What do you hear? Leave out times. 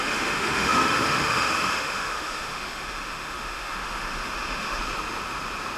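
Ocean surf washing up the beach.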